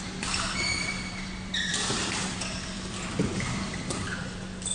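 Court shoes squeaking in short, high chirps on a badminton court floor as players move, over a steady low hum, with one dull thud about three and a half seconds in.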